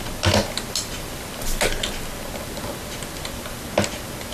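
A few isolated computer keyboard key clicks against near silence, the last one about four seconds in.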